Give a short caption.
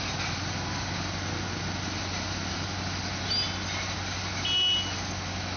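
Truck-mounted spray-injection pothole-patching machine running with a steady low engine hum and the continuous loud hiss of its hand-held spray lance jetting into the pothole. Short horn beeps from passing traffic sound repeatedly over it.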